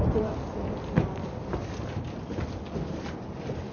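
Wind rumbling on a phone's microphone, easing as the doors close it out on entering the building, with a few footsteps and a small click about a second in.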